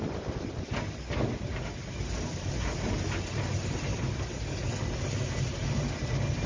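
Beyer Garratt narrow-gauge steam locomotive running, heard from inside its cab: a steady low rumble with a couple of sharp knocks about half a second in.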